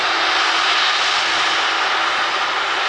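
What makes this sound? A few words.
jet engine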